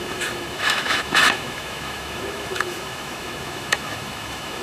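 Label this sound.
clicks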